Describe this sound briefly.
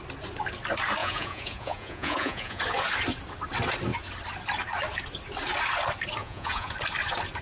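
Shallow muddy water splashing and sloshing in irregular bursts as someone wades and grabs fish by hand.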